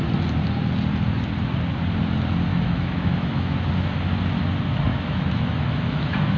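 Steady low rumble of road traffic, even throughout with no distinct events.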